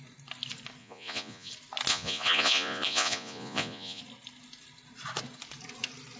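MRE bacon cheese spread pouch crinkling as it is handled and squeezed out, in scattered bursts of crackling that are loudest one and a half to two and a half seconds in.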